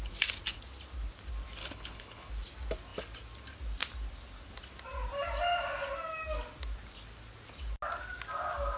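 A rooster crowing twice, the first crow about halfway through and the second near the end, each dropping in pitch as it closes. A few sharp clicks in the first half as kindling sticks are laid in a clay charcoal stove.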